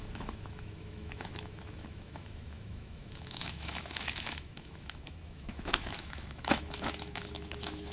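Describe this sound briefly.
Thin plastic bag and plastic mesh being handled, crinkling and crackling in short scattered bursts.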